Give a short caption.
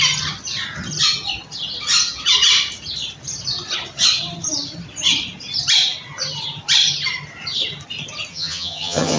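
Small birds chirping in many short, high calls that overlap without pause, from a flock feeding on the ground among crows; faint.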